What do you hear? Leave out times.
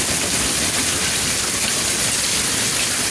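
Steady rain falling.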